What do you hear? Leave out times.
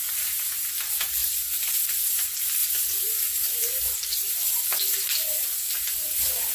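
Breaded, pre-cooked chicken pieces frying in shallow oil in a stainless-steel pan.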